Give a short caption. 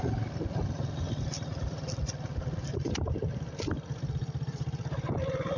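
Motorcycle engine running steadily while riding along a road, with a few sharp clicks and rattles over it.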